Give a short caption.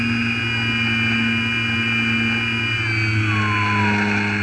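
Onboard sound of a radio-controlled airplane's motor and propeller running hard with a steady high whine.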